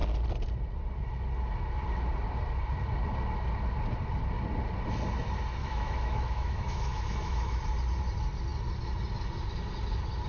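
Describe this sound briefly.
Riding noise picked up by a camera on a moving bicycle: a steady low rumble of tyres on asphalt and wind buffeting the microphone.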